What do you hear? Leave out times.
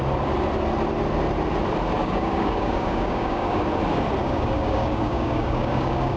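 Gardner 6LXCT six-cylinder turbocharged diesel of a Leyland Olympian double-decker bus, heard from inside the lower saloon.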